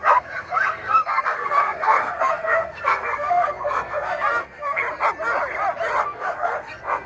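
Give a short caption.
A chorus of many sled dogs barking, yipping and whining at once, without a break: harnessed teams excited as they wait to run.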